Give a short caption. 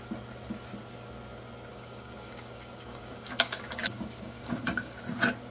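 Small plastic isolator bushings clicking and rattling as they are handled and pushed over metal studs through a circuit board.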